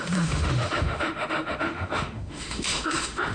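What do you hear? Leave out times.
A heavily pregnant dog near term, about to give birth, panting steadily in quick breaths.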